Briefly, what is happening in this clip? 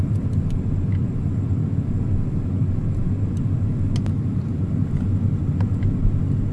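A deep, steady rumble from an anime soundtrack, with a few faint high ticks over it.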